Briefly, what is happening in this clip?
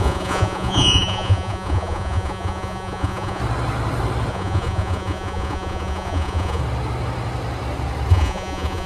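Steady low mechanical drone.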